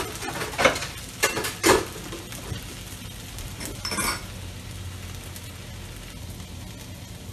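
Fried rice sizzling faintly in a wok. A few sharp knocks and clinks of dishes and utensils come in the first half, the loudest about one and two seconds in.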